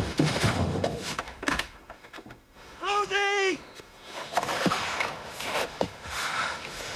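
Knocks, rattles and thumps at a wooden cabin door, with one short wordless shout about three seconds in, then more scattered knocks.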